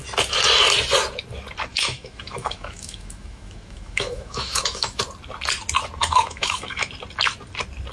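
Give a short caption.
Close-miked eating of roast chicken: chewing and biting, with many short wet clicks and smacks coming in uneven bursts.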